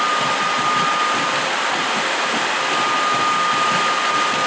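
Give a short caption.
ÖBB railjet coaches rolling past, pushed by an ÖBB class 1116 Taurus electric locomotive.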